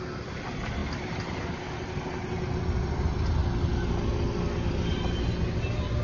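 Steady low rumble of a distant engine, with a faint hum over it.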